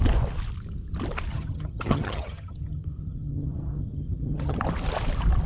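Wind rumbling on the microphone over water lapping around a kayak, with a few short sharp knocks and a brief rush of noise near the end.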